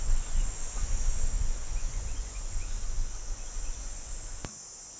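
Wind rumbling on the microphone, uneven in strength, over a steady high buzz of insects; the rumble cuts off suddenly with a click near the end.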